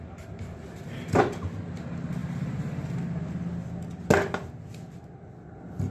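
A knife cutting through a muskmelon half on a table, with two sharp knocks about three seconds apart as it goes through the fruit.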